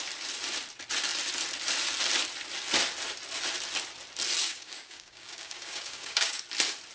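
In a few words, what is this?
plastic bag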